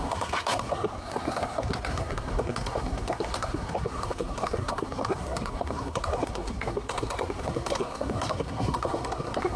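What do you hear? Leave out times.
Skateboard wheels rolling on a concrete sidewalk, with frequent sharp clacks as they cross the pavement joints and cracks.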